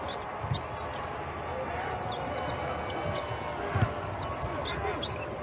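Live court sound of a college basketball game: a basketball bouncing on the hardwood with a few low thuds, over a steady arena background with faint shouts from players and the bench.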